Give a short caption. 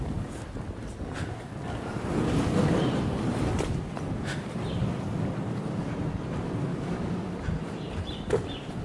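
Wind buffeting the microphone: a rough, low rumbling noise with scattered small knocks.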